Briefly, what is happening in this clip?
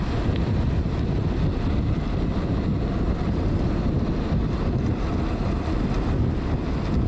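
Wind buffeting the microphone of a bicycle descending a paved road at about 26–28 mph, over the steady hum of 650b knobby gravel tyres rolling on asphalt.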